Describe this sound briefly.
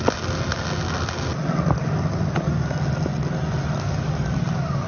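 Metalworking shop noise.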